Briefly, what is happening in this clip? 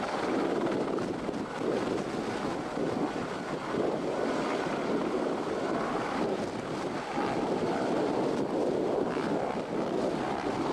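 Aérospatiale AS355F2 Écureuil twin-turbine helicopter hovering low to land, its rotor and turbines running steadily, with the level rising and falling in slow swells. Strong wind buffets the microphone.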